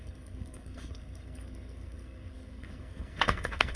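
A small dog moving on the bedding: a burst of quick clicks and scratching near the end, over a steady low hum.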